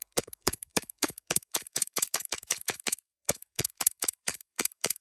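Gas-powered BB pistol firing quick shots, about four a second, each a sharp crack. About two dozen shots come in two strings, with a short pause a little past two and a half seconds in.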